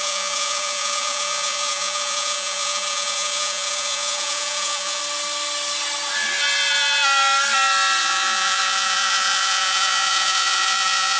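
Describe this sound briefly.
Dremel rotary tool spinning steadily as the spindle of a hobby CNC machine cutting a light blue sheet, with the machine's axis motors whining in steady tones that shift pitch as the moves change.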